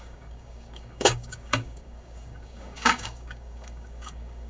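A few sharp plastic clicks and clacks from a snap-shut plastic card case (top snap holder) being pried open and handled: two about a second in, close together, and another about three seconds in.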